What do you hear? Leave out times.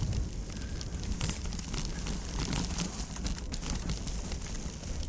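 Mountain bike descending a dirt singletrack: tyres rolling over loose dirt and debris with frequent sharp clicks and rattles, over a steady low rumble of wind on the microphone.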